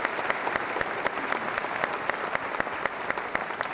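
Large audience applauding, many hands clapping in a dense, steady patter.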